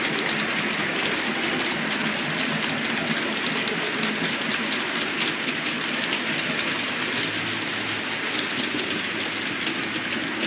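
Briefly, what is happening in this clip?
4mm-scale (OO gauge) model trains running on the layout's track: a steady rattle of small motors and wheels with rapid clicking over the rail joints.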